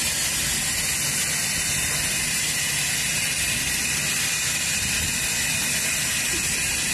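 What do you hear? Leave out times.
Automatic screw driving machine at work.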